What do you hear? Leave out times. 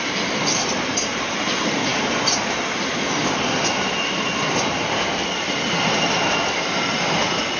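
Electric passenger trains running past on the main line, wheels rolling over the rails with a clickety-clack and a thin steady high whine.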